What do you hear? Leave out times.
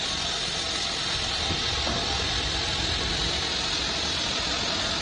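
Homemade band sawmill running steadily: an even, high hiss that never lets up.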